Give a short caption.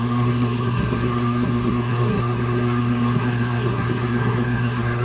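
Electric potter's wheel motor humming steadily as the wheel spins.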